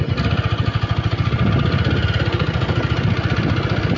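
Motorcycle engine running steadily while the bike is ridden along a dirt track, a fast, even firing beat.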